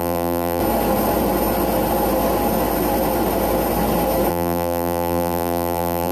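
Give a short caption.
Gas furnace running with its burners lit: a steady rushing drone with the hum of the draft inducer motor.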